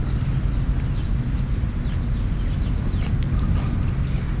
空軍十二村, Hsinchu City - Footsteps
in the park, Birds sound, Footsteps, Formerly from the Chinese army moved to Taiwans residence, Binaural recordings, Sony PCM D100+ Soundman OKM II